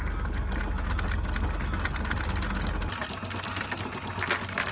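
Anchor windlass hauling in the anchor chain, with rapid metallic clanking of the chain links over a low machine hum that drops away about three seconds in.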